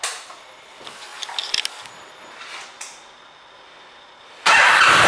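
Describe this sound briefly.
A few faint clicks.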